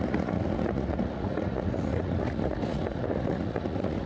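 Road and engine noise inside a moving car's cabin: a steady rumble with tyre noise and a faint steady low hum.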